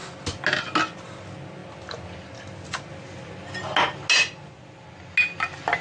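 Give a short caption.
Stainless steel ladle clinking and scraping against a bowl while watermelon juice is scooped out and poured into paper cups: about a dozen separate sharp clinks.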